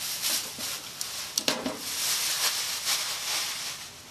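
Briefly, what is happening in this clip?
Plastic wrap and a plastic bag crinkling and rustling in irregular bursts as they are pulled off a new toaster oven, with foam packing pieces rubbing and a few sharp knocks.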